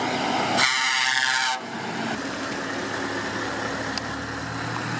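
Lorry air horn sounding once for about a second, over the steady running of heavy truck diesel engines as Scania lorries drive slowly past.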